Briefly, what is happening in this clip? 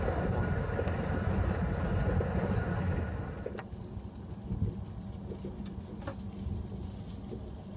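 Passenger train running at speed, heard from inside the carriage: a steady rumble of wheels on the rails.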